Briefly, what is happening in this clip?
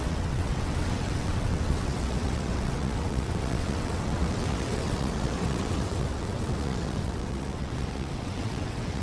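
Ocean surf breaking on a rocky shore.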